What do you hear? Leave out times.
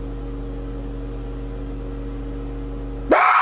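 A steady low hum.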